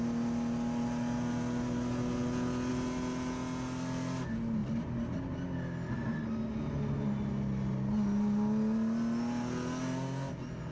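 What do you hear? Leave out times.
Sprint Race car's V6 racing engine heard from inside the cockpit at full race pace. It climbs in pitch under hard acceleration.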